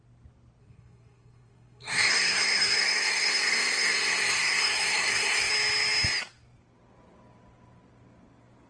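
Power drill with a twist bit boring a hole in PVC board. The motor spins up about one and a half seconds in, runs at a steady pitch for about four seconds, then stops.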